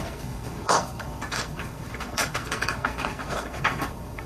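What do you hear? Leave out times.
Metal worm-drive hose clamp being tightened with a screwdriver around a plastic cup: a run of irregular small clicks and taps.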